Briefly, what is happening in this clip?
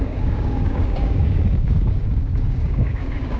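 Wind buffeting a helmet-mounted action camera's microphone, with tyre and trail noise from a mountain bike descending fast.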